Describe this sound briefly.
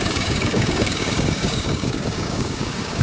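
Workshop power machinery running with a steady motor noise, broken by many abrupt short cuts.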